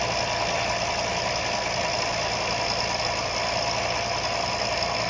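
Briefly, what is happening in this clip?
Automotive smoke leak tester's pump running steadily, pushing smoke into the engine's intake through the air box hose to find a vacuum leak.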